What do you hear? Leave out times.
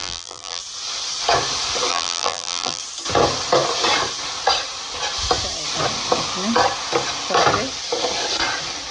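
Slotted metal spatula scraping and knocking against a metal pan in repeated strokes as diced chicken, onion and tomato are stirred, with a steady sizzle of the food frying underneath.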